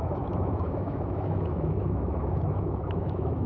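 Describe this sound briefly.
Experimental ambient soundtrack.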